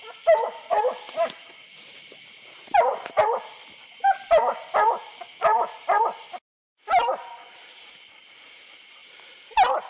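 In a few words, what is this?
dog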